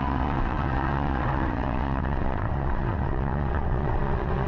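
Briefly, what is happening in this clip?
Dirt-track race car engine at racing speed, heard from inside the car.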